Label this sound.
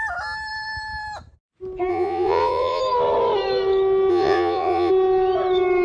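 rooster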